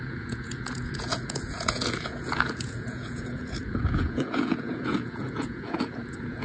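Brittle chunks of compressed cornstarch crackling and crumbling as fingers press and pick through them, a run of small crisp clicks, with a dull thump about three and a half seconds in.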